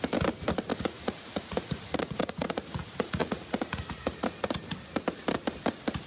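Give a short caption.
Fireworks display.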